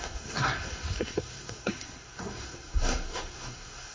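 Someone climbing a vertical ladder: a series of irregular thumps and knocks from feet and hands on the rungs, the heaviest about half a second in and again about three seconds in.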